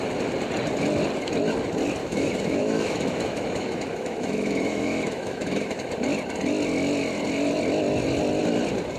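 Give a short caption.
Dirt bike engine heard up close from the rider, revving up and down continuously as it is ridden along a rough trail, with occasional sharp knocks.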